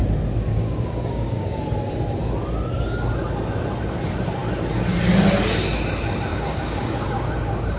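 MJX X600 hexacopter's motors whining, the pitch falling and rising with throttle, over a steady hiss. The sound swells louder for a moment about halfway through.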